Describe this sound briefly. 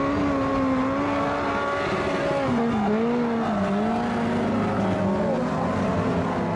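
Several autocross race-car engines revving hard and overlapping as the cars race round a dirt track, their pitch rising and falling with throttle and gear changes.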